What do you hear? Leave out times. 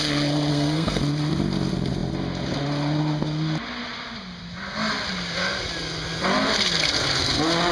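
Rally cars on a gravel forest stage, one after another, the first a Subaru Impreza WRC: engines revving up and down through gear changes as each car passes.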